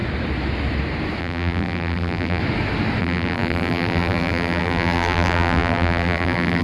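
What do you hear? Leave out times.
Road traffic on a wide city street.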